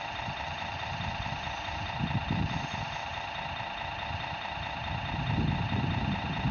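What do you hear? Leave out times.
RC model's sound module playing a diesel engine idle through a small speaker: a steady drone with no low end.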